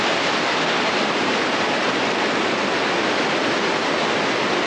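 Steady rush of whitewater rapids on the upper Sacramento River, an even hiss without breaks.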